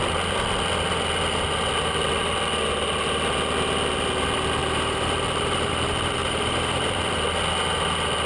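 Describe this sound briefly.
AJS 650 CSR parallel-twin motorcycle engine running at low road speed, its pitch rising and falling gently with the throttle, heard close up from the bike itself.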